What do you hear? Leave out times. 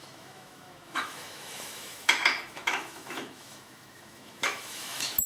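Wrench clinking against the rear chain-adjuster nuts and bolts on a motorcycle swingarm, in irregular bursts of short metallic clicks.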